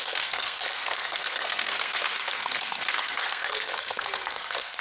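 Audience applauding: many hands clapping steadily, with a few voices faintly under it.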